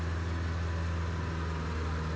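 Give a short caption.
Motor vehicle engine running at a steady speed, a loud low drone with a steady hiss above it.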